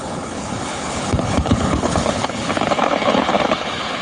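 Surf washing up onto the beach, a steady rush that swells, with a dense run of crackling between about one and three and a half seconds in.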